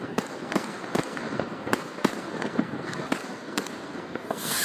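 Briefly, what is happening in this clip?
Many fireworks going off together: a dense, continuous run of bangs and crackles.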